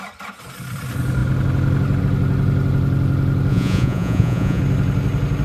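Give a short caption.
Nissan Pulsar GTiR's SR20DET turbocharged four-cylinder engine being started.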